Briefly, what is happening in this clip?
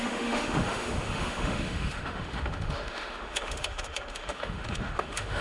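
Mountain bike rolling down a dry, rutted dirt trail: tyres running over the dirt and wind rushing over the camera microphone.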